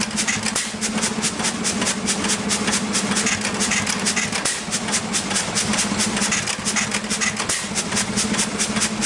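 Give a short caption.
Amanco 8 HP Mule Team hit-and-miss stationary petrol engine running, with a rapid, even clatter over a steady low hum.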